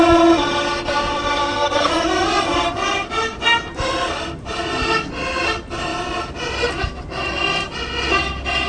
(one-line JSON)
{"title": "bonifazius, bürknerstr. - kaputte geige, mädchen spielt", "date": "2008-11-18 18:00:00", "description": "18.11.2008 19:48 kaputte geige, bogen ohne kolophonium, mädchen spielt / broken violin, no colophony for bow, little girl playing", "latitude": "52.49", "longitude": "13.43", "altitude": "50", "timezone": "Europe/Berlin"}